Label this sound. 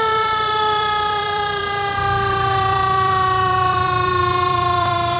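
siren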